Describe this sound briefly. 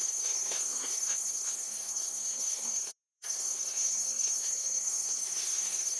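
A steady, high-pitched chorus of forest insects buzzing, with faint rustling and crackling of dry grass stems being handled and tied.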